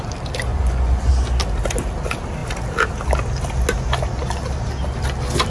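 Pit bull chewing raw chicken: an irregular run of sharp crunches and wet bites, the loudest about three and four seconds in.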